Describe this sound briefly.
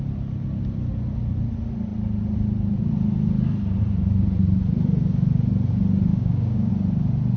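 Norwegian Forest Cat purring close up as its head is stroked.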